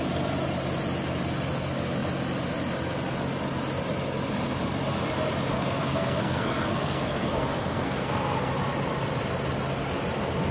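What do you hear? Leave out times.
John Deere 5310 tractor's three-cylinder diesel running steadily under load, driving a tractor-mounted combine harvester as it cuts and threshes wheat.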